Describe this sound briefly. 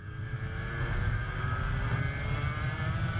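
Aprilia RS250's two-stroke V-twin engine accelerating hard, its pitch climbing steadily through a gear, over steady wind rush.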